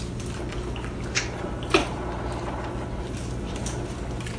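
Chicken wings being eaten by hand at a table: chewing and scattered small clicks and smacks, two of them louder about one and one and a half seconds in, over a steady low hum.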